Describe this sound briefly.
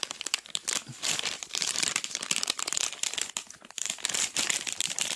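A plastic-and-paper shipping envelope crinkling and rustling as it is worked open by hand, in a quick, irregular run of crackles.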